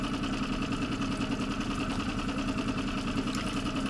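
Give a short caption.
A small boat engine idling steadily at one unchanging speed.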